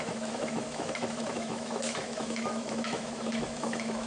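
Wool being hand-spun into yarn on a spinning wheel: a steady hum with many small irregular clicks and rattles from the turning wheel and drawn fibre.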